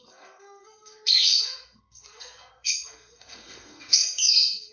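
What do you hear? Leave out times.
Indian ringneck parakeets squawking.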